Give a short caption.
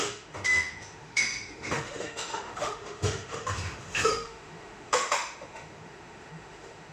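Dishes and utensils clattering and clinking as washed pieces are handled at the sink and set into a dish-drying rack. The knocks come in irregular bursts with short pauses, a few of them ringing briefly.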